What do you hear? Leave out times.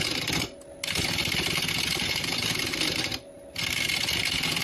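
Wood lathe turning, with a gouge cutting into a spinning blank of wood offcuts cast in epoxy resin.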